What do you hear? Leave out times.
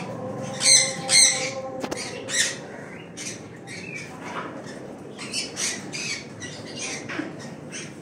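Suncheek green-cheeked conures squawking: a run of short, harsh calls.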